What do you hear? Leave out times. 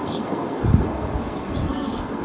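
Wild birds calling and singing in many short chirps and quick note strings over a steady outdoor hiss.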